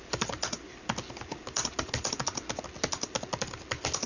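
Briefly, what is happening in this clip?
Typing on the Dell XPS 17 9700's built-in laptop keyboard: a fast, uneven run of key clicks.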